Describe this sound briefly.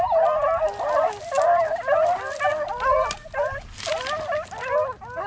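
A pack of rabbit-hunting hounds baying and howling together in full cry as they run a rabbit's track, many voices overlapping without a break.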